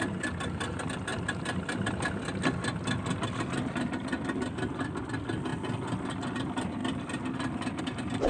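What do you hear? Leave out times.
Small engine on a fishing boat running steadily with a fast, even firing beat.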